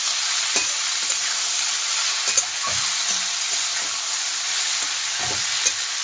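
Chopped water spinach and potatoes sizzling in hot oil in a metal kadai as a steel spatula stirs them, with now and then a faint scrape or tap of the spatula on the pan. The sizzle drops off suddenly near the end.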